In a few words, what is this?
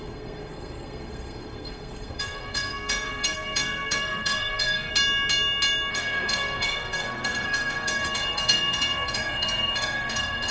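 crossing bell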